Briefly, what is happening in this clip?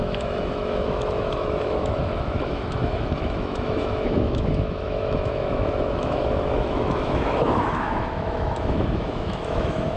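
Wind buffeting the microphone while riding a bicycle.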